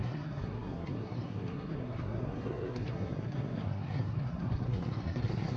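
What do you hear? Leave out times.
A steady low rumble with a few faint metal clinks from the ladle and griddle.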